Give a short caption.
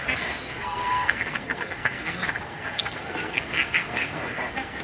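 A small flock of domestic geese honking on the water. There are several separate honks.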